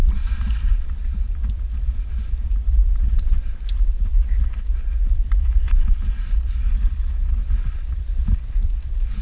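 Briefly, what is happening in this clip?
Steady low rumble of wind and handling on a body-worn action camera's microphone as the wearer climbs hand over hand through a rope net, with faint voices in the background.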